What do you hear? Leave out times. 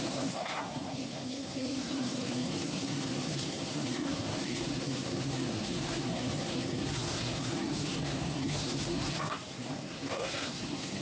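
Kitchen tap running water onto dishes in the sink as bowls are rinsed by hand, with a few clinks of crockery.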